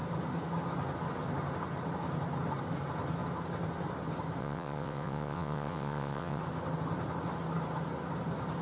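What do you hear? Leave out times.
A small sailing boat's motor running steadily, pushing the boat slowly along.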